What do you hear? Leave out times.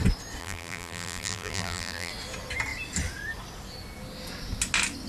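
Hand tools working on the steel case of an old battery charger: scattered clicks, knocks and short scrapes of metal as a socket wrench and screwdriver undo its fixings.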